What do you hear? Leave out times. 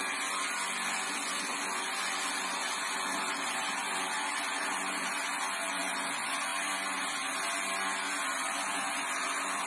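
Homemade electric bar sawmill: an electric motor driving a chainsaw bar and chain, ripping lengthwise through a log. It runs steadily under load at an even, unchanging level.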